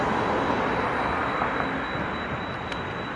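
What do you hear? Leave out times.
Steady rushing noise of a passing vehicle, gradually fading away, with a faint steady high whine throughout.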